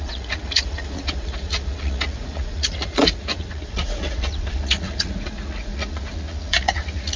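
Light clicks and knocks of a wooden spoon and food containers during eating, with one sharper clack about three seconds in, over a steady low rumble.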